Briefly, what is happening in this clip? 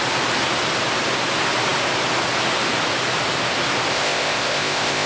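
Waterfall: a wide sheet of water pouring over a low wall into a shallow pool, a steady rushing hiss at a constant level.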